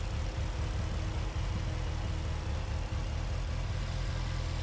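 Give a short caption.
Mitsubishi Lancer Evolution VIII's turbocharged 4G63 four-cylinder idling steadily, its earlier cold-start popping gone, as it warms toward operating temperature.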